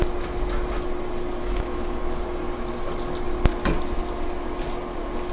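Wooden chopsticks mixing noodles with sticky red bibimmyeon sauce in a ceramic bowl: a wet, squishy stirring sound with a few sharp clicks of the chopsticks against the bowl, over a steady low hum.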